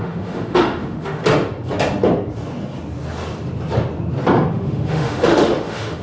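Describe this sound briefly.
A wall cabinet knocking and thumping against the wall and its metal hanging rails as it is pressed and shifted into position, about eight sharp knocks at irregular intervals.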